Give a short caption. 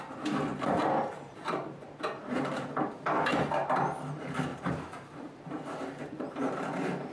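Screwdriver working a screw into the sheet-metal furnace blower housing while the panel is pressed into line.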